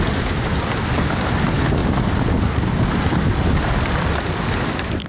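Heavy storm rain mixed with hail pelting down: a dense, loud hiss with scattered sharp ticks. It drops away for a moment near the end.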